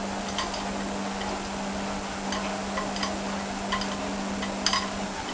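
Front-loading washing machine running with a steady low hum that stops about five seconds in, with scattered light clicks and taps as a cat paws at the glass porthole door.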